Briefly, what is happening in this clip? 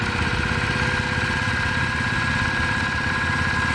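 A vintage tractor's engine running steadily while pulling a plough, with a high whine that slowly rises in pitch.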